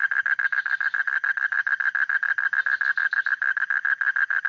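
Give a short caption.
Asian common toad giving its advertisement call: three long, loud, rapid pulsed trills.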